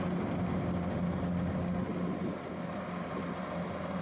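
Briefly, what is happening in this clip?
Kubota rice combine harvester running steadily under load while it cuts rice: a continuous diesel engine drone with the rushing noise of its threshing machinery.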